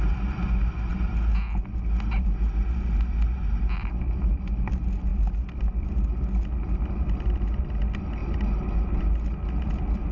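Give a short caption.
Wind rushing and buffeting over the camera microphone on a fast bicycle descent, with the hum of all-terrain tyres on asphalt.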